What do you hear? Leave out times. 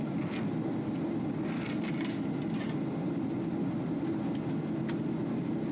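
Steady low drone inside the cabin of a Boeing 777-300ER in flight: its GE90 jet engines and the airflow past the fuselage, heard from a window seat over the wing.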